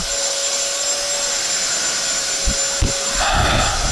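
A man's sung note into a close handheld microphone ends at the start. A faint steady tone follows, with two short handling knocks about three seconds in and a breathy rush into the microphone near the end.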